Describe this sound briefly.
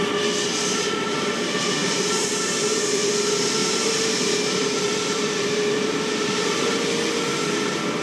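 Airbus A380's jet engines running at taxi power: a steady whine of several tones over a broad rush.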